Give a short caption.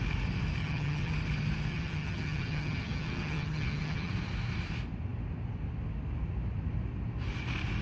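Cordless drill driving a chainsaw attachment, its motor whining steadily as the chain cuts through a thick fallen tree branch.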